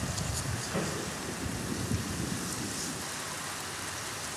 Soundscapes > Nature
Rivier Maas Zachtwater (softwater) River Meuse sample
Recorded during our art residency at the river Meuse at Borgharen Maastricht. We used a Zoom R4 multitrack recorder with use of just the internal microphone. Thank you for listening!